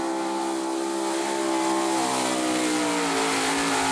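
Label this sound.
truck engine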